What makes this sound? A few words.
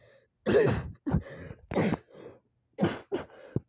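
cough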